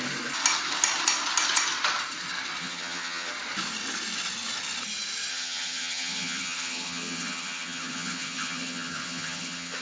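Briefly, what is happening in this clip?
Battery-powered Plarail toy train running on plastic track: a steady motor whir with the rattle of plastic wheels and cars.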